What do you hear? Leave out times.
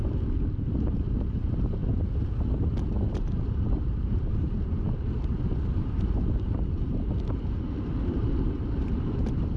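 Heavy wind buffeting the microphone of a camera on a moving rider, a steady low rumble throughout, with a couple of faint ticks.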